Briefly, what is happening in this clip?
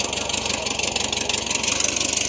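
Volkswagen Combi (Type 2 van) engine idling steadily, a fast, even pulsing exhaust note.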